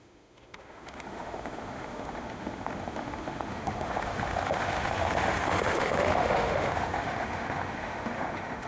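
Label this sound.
SUV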